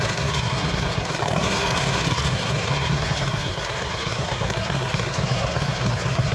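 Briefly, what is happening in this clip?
2007 Harley-Davidson Sportster's V-twin engine idling through its chrome muffler, blipped several times with short revs.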